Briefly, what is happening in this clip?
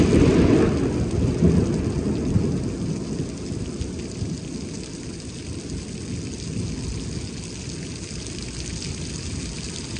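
Heavy rain pouring steadily, with thunder rolling through it.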